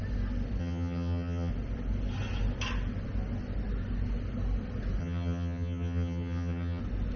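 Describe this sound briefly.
Steady low hum and rumble of running machinery.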